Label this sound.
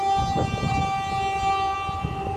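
train horn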